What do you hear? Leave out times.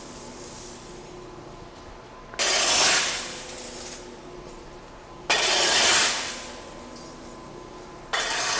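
Blue 1045 steel lathe chips shoved and scraped across a concrete floor with a push broom.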